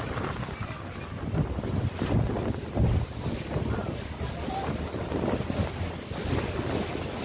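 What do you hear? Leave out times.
A speedboat under way: its engine drones under wind buffeting the microphone and water rushing against the hull.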